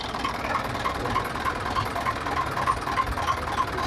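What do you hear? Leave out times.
Truck diesel engine idling.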